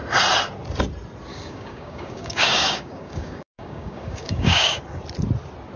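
Frightened kittens hissing defensively: three short hisses about two seconds apart, with a sharp click about a second in.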